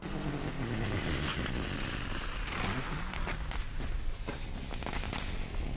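The fuse of a Pyro Union 1-gram firecracker with a pre-burning fuse (Vorbrenner), lit and burning with a steady hiss and crackle, with a few sharp cracks scattered through.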